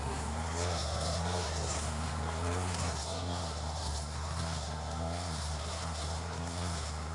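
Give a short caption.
Brush cutter's small petrol engine running at high speed, its pitch wavering up and down under load as it cuts grass.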